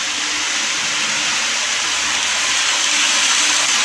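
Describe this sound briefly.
N-gauge model electric trains running on plastic track.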